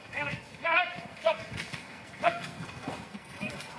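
Single horse and marathon carriage going fast past the camera: uneven hoofbeats and wheels on the sandy track. Loud shouted calls cut in about a second in, again half a second later and once more near the middle, and these are the loudest sounds.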